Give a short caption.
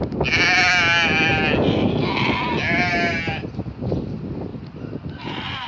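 Soay sheep bleating: about five quavering bleats, in two clusters with a pause between, over a steady low background noise.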